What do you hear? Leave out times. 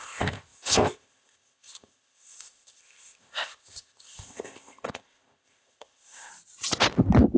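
Irregular knocks, thumps and scrapes close to the microphone, from the camera and gear being handled in a canoe.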